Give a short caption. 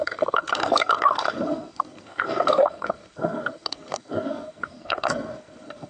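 Water heard through an underwater camera as a spearfisher moves.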